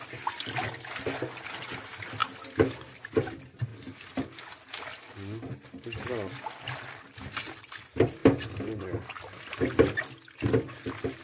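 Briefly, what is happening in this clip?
Tap water running into a glass bowl in a stainless steel sink while a hand swishes dino kale leaves through the water, with splashes and irregular sharp clicks.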